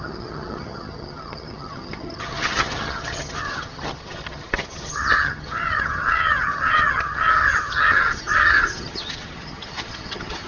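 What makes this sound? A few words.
crow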